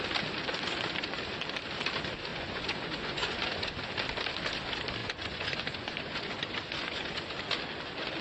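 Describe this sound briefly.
A transporter load of racing pigeons in their crates: a dense, steady mass of cooing and rustling, with wings clattering as the birds are let out and fly off.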